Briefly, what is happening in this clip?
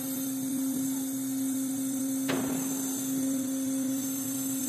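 Cargo ship hatch cover machinery running with a steady, even hum while the folding steel cover closes.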